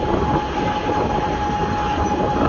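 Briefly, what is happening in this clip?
Motorcycle ride heard from the rider's seat.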